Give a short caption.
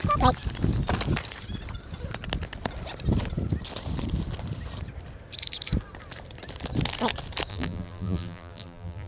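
Irregular knocks, bumps and rustles of hands and gear handling close to a body-worn camera's microphone, with a few brief vocal sounds.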